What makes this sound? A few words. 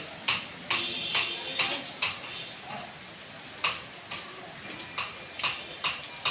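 ox hooves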